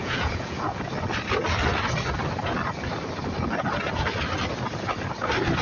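Passenger train coach running at high speed, about 130 km/h: a steady rush of wheels on rails with wind on the microphone at the open door, and a few sharp clacks near the end.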